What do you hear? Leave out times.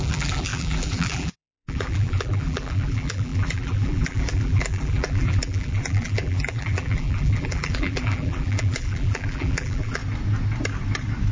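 Rotary tablet press running as it presses effervescent tablets: a steady motor hum and a high whine under a rapid, irregular clatter of sharp clicks from the punches and turret.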